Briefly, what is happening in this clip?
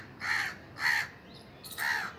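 Crows cawing.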